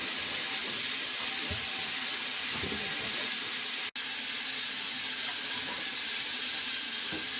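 Steady, loud hiss of steam escaping from a standing Fairlie's Patent narrow-gauge steam locomotive, broken once briefly near the middle.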